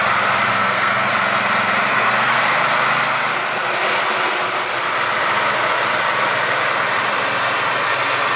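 Motorised coconut grater, driven by a small petrol engine, running steadily as coconut meat is fed in and shredded: a low engine hum under an even grinding whirr, easing slightly midway.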